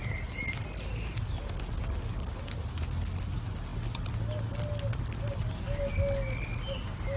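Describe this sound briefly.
Burning charcoal with sparse faint crackles over a steady low rumble. Bird calls sound over it.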